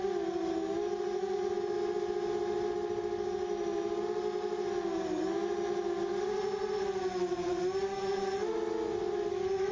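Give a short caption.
Motors and propellers of a four-motor FPV racing quadcopter in flight, heard from its onboard camera. It has T-Motor 2000Kv brushless motors with 5045 bullnose props on a 4S battery.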